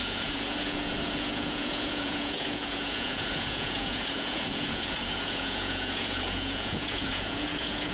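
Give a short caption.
Hitachi excavator's diesel engine running under hydraulic load while digging and loading clay.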